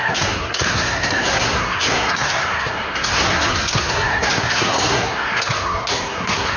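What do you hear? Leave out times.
A hall full of kendo players in practice: overlapping drawn-out kiai shouts from many voices, over a dense, irregular clatter of bamboo shinai striking armour and feet stamping on the wooden floor.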